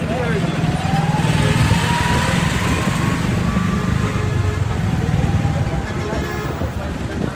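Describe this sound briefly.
Busy road traffic: vehicle engines running with several short horn toots, among the chatter of people walking by.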